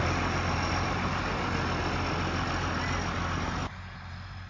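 Tracked rice combine harvester running steadily: a low engine drone and dense machine noise with a thin high whine over it. Near the end the sound drops abruptly to a much quieter hum.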